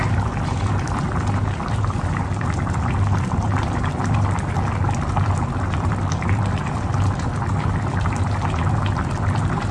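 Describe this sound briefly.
Coconut-cream stew of crabs and prawns bubbling in an open pan on a gas stove, with many small pops and crackles over a steady low hum.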